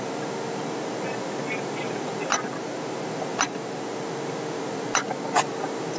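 Computer mouse clicks: three sharp clicks about a second apart, then a softer one, over steady background hiss.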